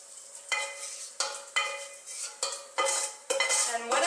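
A metal utensil stirring bacon in a Dutch oven, knocking and scraping against the pot about every half second to second, each knock ringing briefly. A light sizzle of bacon frying in its fat runs underneath.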